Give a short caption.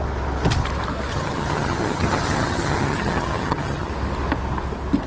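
Wind on the microphone and water washing around a jet ski.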